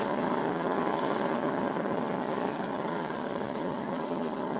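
Gasoline engine of a 107-inch PilotRC Extra 330SC radio-controlled aerobatic plane, fitted with an MTW silencer, running steadily at idle with the propeller turning.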